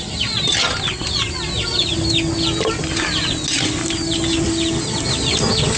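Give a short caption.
Many small birds, likely chicks, peeping in quick falling chirps throughout. Sharp clinks of a metal ladle against the wok and aluminium pot come now and then.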